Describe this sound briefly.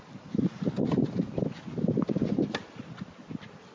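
A tennis rally.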